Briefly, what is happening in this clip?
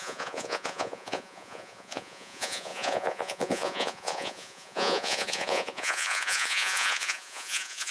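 Thin clear plastic container crinkling, clicking and scraping as it is handled and pried at in a struggle to get it open.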